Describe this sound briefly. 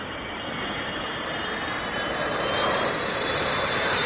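B-52H Stratofortress bomber's eight turbofan engines as it flies low overhead.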